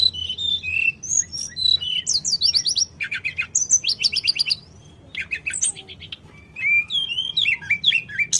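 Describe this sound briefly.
Hill blue flycatcher singing a rapid, varied run of high chirps, trills and whistled notes, in phrases broken by short pauses.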